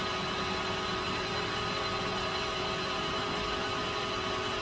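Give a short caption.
Metal lathe running: a steady motor and gear hum with several fixed steady tones.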